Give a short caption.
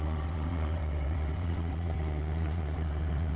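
Doosan mini excavator's diesel engine running steadily.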